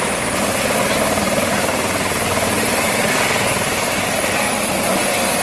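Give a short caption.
A single-engine light helicopter with a shrouded tail rotor running at close range as it lifts off: the rotor's beating with a steady high turbine whine over it.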